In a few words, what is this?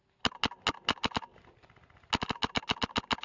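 paintball gun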